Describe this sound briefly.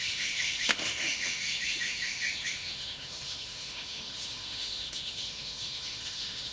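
Many birds chirping and calling all through.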